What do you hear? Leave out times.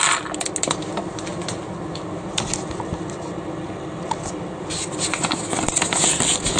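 Unboxing handling noise from a small plastic building-brick set: the cardboard box is opened, the clear plastic parts bag crinkles and tears as it is opened, and the loose plastic bricks clatter and click against each other and the baseplate.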